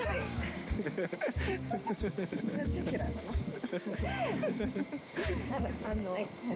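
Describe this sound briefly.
Two women talking and laughing, over a steady high-pitched buzz of insects.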